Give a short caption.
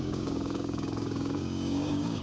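Dirt bike engine being ridden on the throttle, its pitch rising and falling again and again as the revs go up and back off.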